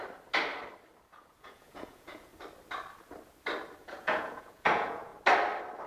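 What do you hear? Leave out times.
Footsteps on a bare floor in an empty room: about a dozen sharp, irregular steps with echo.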